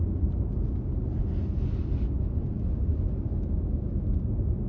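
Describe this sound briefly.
Steady low rumble of a moving vehicle heard from inside the cabin.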